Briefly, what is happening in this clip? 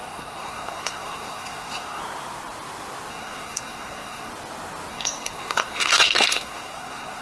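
Sneaker soles treading on the broken plastic pieces of a Ferrari model car on asphalt: scattered small clicks and snaps.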